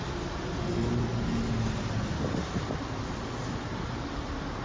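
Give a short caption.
Steady low hum of a running vehicle engine with outdoor traffic noise.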